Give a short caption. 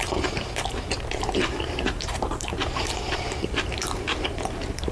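Close-up chewing of a mouthful of sushi burrito (nori-wrapped rice, raw fish and vegetables), with many small irregular mouth clicks and smacks. A steady low hum runs underneath.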